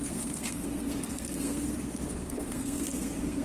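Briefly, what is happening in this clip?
Hydraulic excavator's diesel engine running steadily under working load while the arm and bucket move, heard from the operator's cab, with a few faint clicks and scrapes from the bucket in the brush.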